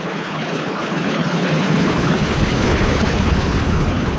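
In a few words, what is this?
ocean waves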